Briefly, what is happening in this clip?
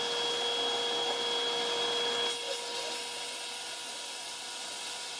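Vacuum cleaner running with a steady whine as its nozzle sucks dirt and mud out of an old two-stroke saw engine, the pitch wobbling briefly a couple of times.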